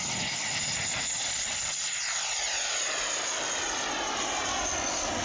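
Radio-controlled model jet making a fast pass, a loud high-pitched whine whose pitch drops from about one and a half seconds in as it goes by.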